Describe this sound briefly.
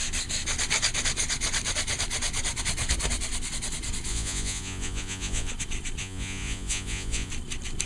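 Graphite pencil scratching rapidly back and forth across paper, laying down dense hatching.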